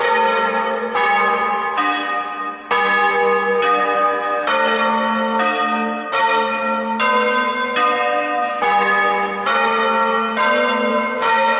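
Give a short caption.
Church bells rung in the Bolognese manner, several bells of different pitch striking one after another in a steady run of strokes, each left ringing under the next.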